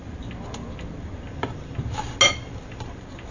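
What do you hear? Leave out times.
Metal forks clinking against a glass mixing bowl: a light clink.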